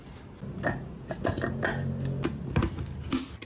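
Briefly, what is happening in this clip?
Kitchen food-prep sounds.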